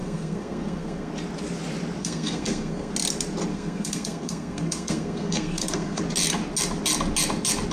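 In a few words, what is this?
ratchet wrench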